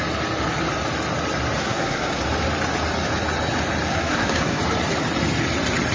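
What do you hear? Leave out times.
Steady rush of running water from a garden water feature, growing louder over the stretch.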